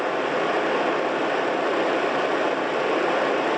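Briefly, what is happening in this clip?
1984 Corvette's electric radiator cooling fan running at full speed, a loud steady rush of air. The fan is up to speed, drawing about 9 amps.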